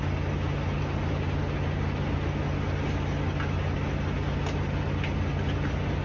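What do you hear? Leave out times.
Diesel semi-truck engine idling steadily, with a few faint clicks.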